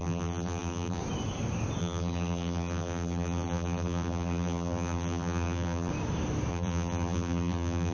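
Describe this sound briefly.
Crickets calling.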